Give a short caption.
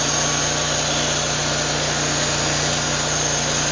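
Wood-Mizer LT40 band sawmill running steadily at a constant engine note, its band blade sawing through a large pecan log.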